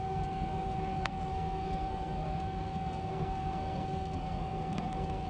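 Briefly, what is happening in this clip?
Airbus A319 jet engines running at taxi power, heard inside the passenger cabin.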